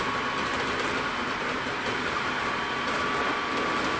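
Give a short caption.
Hokuso 7300-series electric train with Toyo GTO-VVVF traction drive, heard from inside the car while accelerating from about 60 to 100 km/h. Steady wheel and rail running noise, with a traction whine that climbs slowly in pitch as the train gathers speed.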